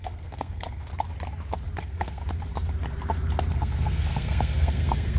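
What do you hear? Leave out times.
A horse walking on an asphalt driveway.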